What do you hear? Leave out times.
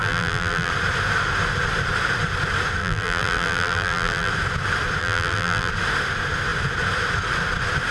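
Motorcycle riding steadily at cruising speed: a steady rush of wind over the helmet-mounted camera's microphone, with the engine running underneath.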